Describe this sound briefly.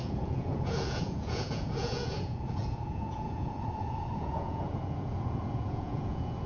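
SMRT C651 metro train running at speed, heard from inside the carriage by the door: a steady rumble of wheels on rail.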